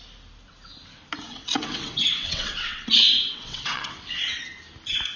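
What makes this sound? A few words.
budgerigar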